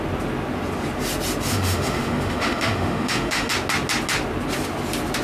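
Hands handling a Zebronics NC1200 laptop cooling pad: fingers rubbing over its perforated mesh top and plastic frame, with a quick run of about six sharp clicks and taps near the middle.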